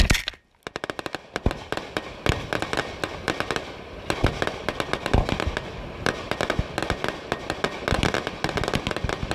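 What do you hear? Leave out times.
Fireworks going off close by.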